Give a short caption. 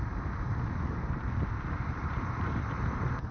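Motorcycle riding on the road, its low rumble under steady wind noise on the microphone.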